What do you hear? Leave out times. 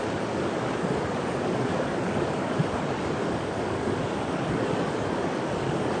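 Steady rushing of a small mountain stream pouring over rocks in shallow rapids, close by.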